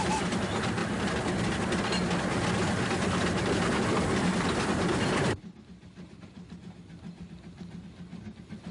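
Narrow-gauge steam locomotive running along the line, heard loud and close from on the engine. About five and a half seconds in, the sound drops sharply to a much quieter, more distant train sound.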